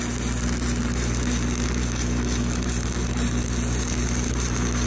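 Stick welding on steel pipe with a 7018 low-hydrogen Excalibur rod at about 188 amps: the arc crackles steadily while the bead is run. A steady low hum runs underneath.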